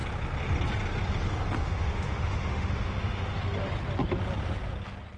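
Diesel engine of a concrete mixer truck running steadily, with a few scattered clicks and scrapes of tools on the slab. The sound stops abruptly just before the end.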